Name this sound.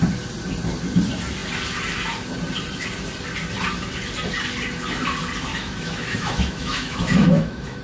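water tap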